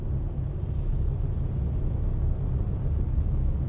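A loud, steady low rumble with no words over it.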